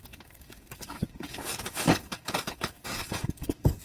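Irregular scratching and clicking of a cleaning pen worked against a small model-locomotive motor's commutator and metal frame, starting about a second in, with one sharper click about two seconds in.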